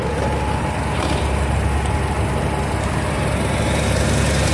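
2007 Nissan Versa's 1.8-litre four-cylinder engine idling steadily, heard close up in the engine bay, with the new A/C compressor's clutch engaged and the compressor running.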